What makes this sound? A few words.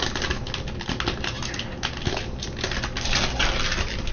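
booster pack wrapper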